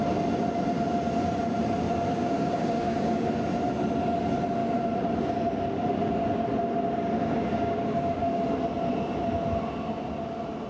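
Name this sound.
train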